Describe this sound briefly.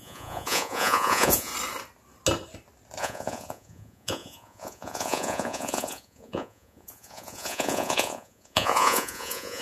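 Metal ladle scraping and stirring rice and milk in an aluminium pot, in irregular strokes with a few sharp clinks against the pot. The kheer is being stirred continuously so the rice does not stick to the bottom and no skin forms on top.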